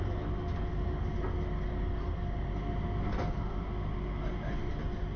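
An airport people-mover train running on its elevated guideway, heard from inside the car: a steady low rumble with a constant motor hum and a few faint clicks.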